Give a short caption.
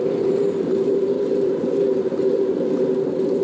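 Steady rolling noise of a bicycle riding along a smooth asphalt bike lane: an even low hum with a steady tone in it, broken by three sharp clicks spread across the ride.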